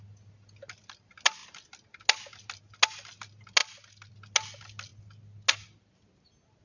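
Barra 1866 lever-action BB gun being handled and its lever worked: about six sharp clicks, roughly three-quarters of a second apart, over a steady low hum.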